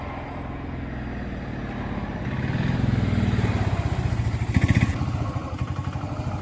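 A motor vehicle engine running close by. It grows louder toward the middle, with a brief sharper burst of noise about four and a half seconds in, then eases off.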